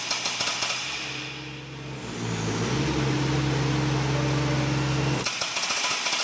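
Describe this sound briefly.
Remote-controlled demolition machine running: a steady engine and hydraulic drone whose pitch dips briefly a few times. It is broken by three bursts of rapid hydraulic breaker hammering.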